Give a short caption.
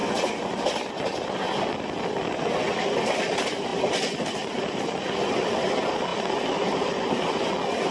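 Running noise of an express passenger train at speed, heard from an open coach doorway: a steady rumble of wheels on rail.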